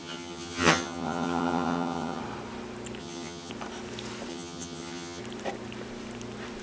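A small kitten eating dry kibble from a small bowl: scattered small clicks of chewing and of paws and bowl on the table, over a steady low hum. One sharp knock comes about a second in, followed by a short pitched sound.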